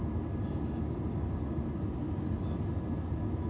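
Steady engine and airflow noise of an Airbus A320 airliner in flight shortly after takeoff, heard inside the passenger cabin, with a few faint steady tones in it.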